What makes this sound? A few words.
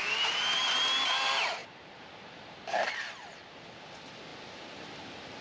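chainsaw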